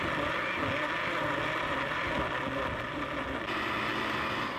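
Countertop blender running at full speed, puréeing smoked tomatoes, tomatillos and serrano and jalapeño peppers into a sauce base. It is a loud, steady whir that begins to die down right at the end.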